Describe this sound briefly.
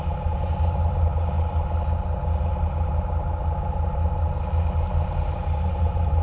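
Catamaran water bus's engines running steadily at cruising speed: a constant low rumble with a steady hum of several tones over it.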